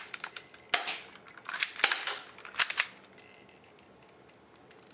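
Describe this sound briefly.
Toy guns firing: sharp snaps, often several in quick succession.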